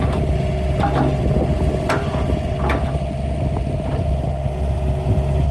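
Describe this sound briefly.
2017 John Deere 50G mini excavator's diesel engine running as the boom, arm and bucket are worked. It swells louder in stretches over a steady whine, with scattered sharp knocks.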